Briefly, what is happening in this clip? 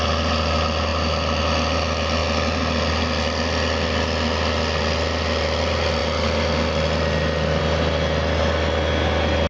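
New Holland T7040 tractor's six-cylinder diesel engine running steadily under load while pulling a seed drill, a constant low drone.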